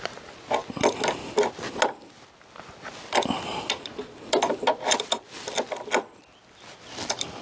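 Rapid mechanical clicks and knocks from hand-tool work on a treated-timber girder. They come in two bursts, from about a half to one and a half seconds in and from about three to six seconds in, with a few more near the end.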